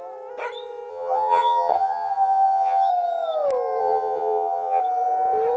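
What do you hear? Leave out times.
Several sled dogs howling together in chorus, their long overlapping howls rising and falling in pitch.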